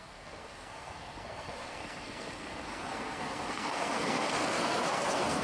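Nissan X-Trail SUV approaching on a packed-snow road and passing close by: a rushing hiss of tyres on snow that swells to its loudest about four and a half seconds in, then eases off slightly.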